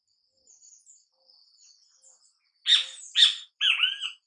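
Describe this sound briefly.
Great kiskadee calling.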